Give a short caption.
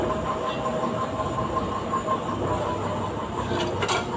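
Garage workshop background.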